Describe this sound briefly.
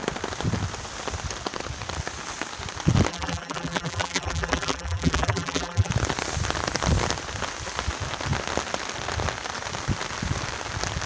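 Rain falling on a polyester Snugpak 10x10 tarp overhead: a steady hiss of many small drop taps.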